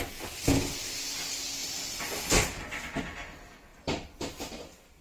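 Push-button sliding door in a train: a knock, then a hiss with a steady hum for about a second and a half as the door mechanism runs, ending in a thud. A few lighter knocks come before and after.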